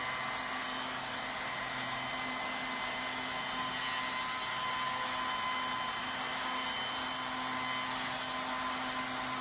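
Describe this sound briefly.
Two-spindle CNC shaper running, its spindle cutters routing the curved edges of wooden chair parts.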